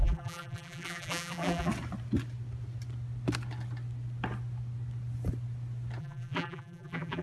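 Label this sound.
tissue paper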